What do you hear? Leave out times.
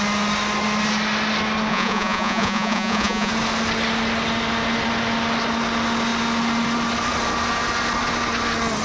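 Yamaha KT100 two-stroke kart engine running at high revs under race load, its note holding fairly steady.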